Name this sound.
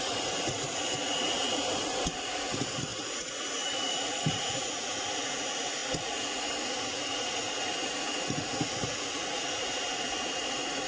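hand mixer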